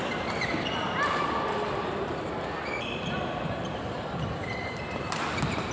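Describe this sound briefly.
Badminton rackets striking a shuttlecock during a doubles rally: sharp hits at irregular intervals, over steady background chatter of voices in the hall.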